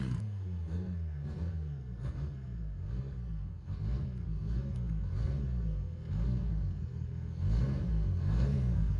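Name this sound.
car engine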